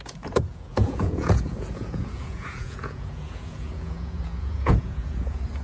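Car door being opened and shut: a few clicks and knocks as the Alfa Romeo Giulia's driver's door is unlatched and swung open, then a solid thud about four and a half seconds in as it closes, over a steady low rumble.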